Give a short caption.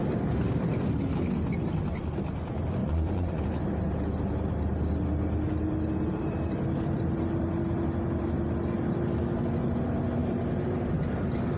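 Engine and road noise of an intercity coach heard from inside the passenger cabin, the engine note slowly rising several times as it pulls through the gears.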